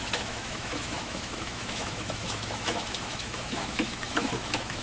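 Live freshwater prawns and crabs stirring in an aluminium basin, faint irregular clicks and taps from their tails and legs against the metal, over a steady background hiss.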